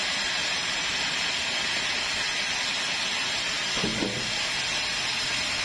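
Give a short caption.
Sawmill band saw running and ripping a squared keruing timber, a steady hissing rasp of the blade through the wood.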